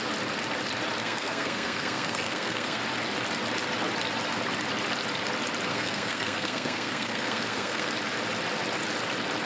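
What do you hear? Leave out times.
Battered chicken deep-frying in a wide pan of hot oil, a steady dense sizzle and bubbling.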